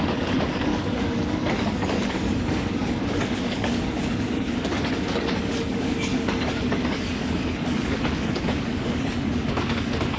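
DF4D diesel locomotive hauling a train of 25G passenger coaches past: a steady diesel engine drone mixed with the clatter of the coaches' wheels over rail joints, with many irregular clicks.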